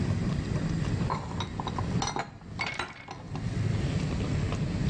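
Metal fork clinking and scraping against a stone-coated saucepan as noodles are tossed and folded into a thick sauce. There is a cluster of clinks in the middle, over a steady low rushing noise.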